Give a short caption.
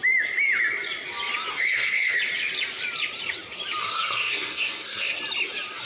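Several birds chirping and singing together, many short whistled notes overlapping.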